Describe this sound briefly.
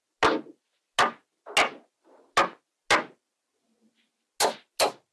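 Cubes of small magnetic balls clacking sharply as they are set down on a hard surface and snapped onto one another: about ten separate clacks, some in quick pairs, with short pauses between.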